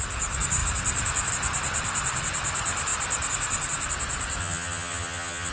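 Insects chirring in a steady, high-pitched pulsing, about ten pulses a second, over a faint low rumble.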